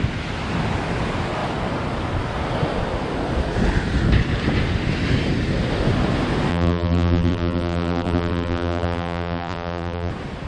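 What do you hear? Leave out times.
Surf breaking and washing up a sandy beach, with strong wind buffeting the microphone.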